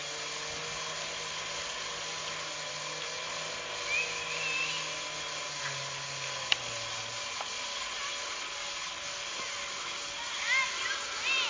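Outdoor background of a steady low motor-like hum that drops in pitch about five and a half seconds in, with a few faint chirps.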